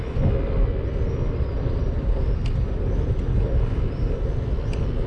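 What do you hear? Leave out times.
Wind buffeting the microphone of a moving camera, a steady low rumble mixed with road noise.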